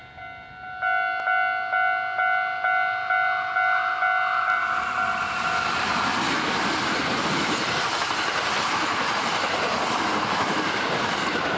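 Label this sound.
crossing bell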